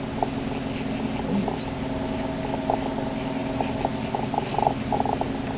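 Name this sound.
outboard motor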